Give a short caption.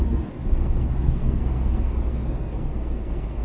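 Truck engine and road noise heard from inside the moving truck's cab: a steady low rumble.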